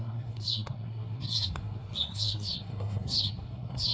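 A small bird chirping repeatedly, short high chirps about twice a second, over a steady low hum.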